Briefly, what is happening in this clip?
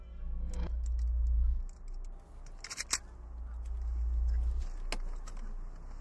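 Keys jangling and clicking as they are handled inside a car cabin, with several sharp clicks and two stretches of low rumble.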